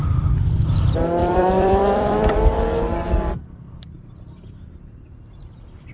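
An engine revving up, its pitch rising steadily for about two seconds over a low rumble, then cutting off abruptly and leaving it much quieter.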